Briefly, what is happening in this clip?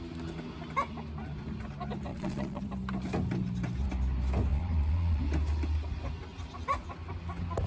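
Broody quail hen making soft low clucking calls while brooding her newly hatched chick, over a steady low rumble.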